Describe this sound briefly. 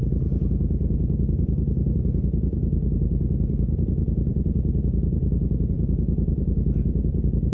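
Polaris RZR side-by-side engine running at a steady low-speed drone while the machine drives along the trail.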